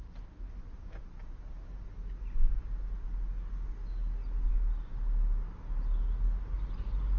Cuckoo Lane, Headington, Oxford, UK - Stepping off the street into the lane
I was investigating my commute to work and realised that parking at Barton and walking in to Brookes through the quiet backstreets and alleyways was necessary for the clarity and calm I like to bring to my teaching. This is the sound of turning into Cuckoo Lane, a lovely narrow passageway, used by cyclists and pedestrians and with walls high enough to block many traffic sounds. Accidental wildernesses at the end of people's gardens, abutting the alley way, provide residencies for birds of all kinds. All suburban kinds, anyways.
Oxfordshire, UK, 21 March 2014